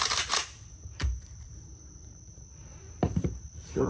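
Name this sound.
rifle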